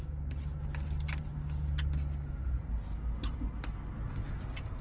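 Low, steady rumble of a vehicle engine, with a deeper hum for the first couple of seconds that then eases off. Light clicks of a fork against a paper plate sound now and then over it.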